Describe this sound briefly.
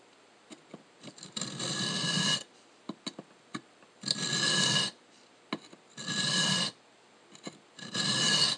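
Steel knife blade (CPM M4) drawn across a diamond sharpening plate in single strokes.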